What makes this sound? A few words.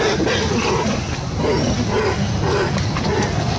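animal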